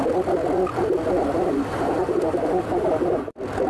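Manual metal lathe running while the cutting tool turns a steel workpiece: a busy, rattling machine noise that cuts out for an instant about three and a half seconds in.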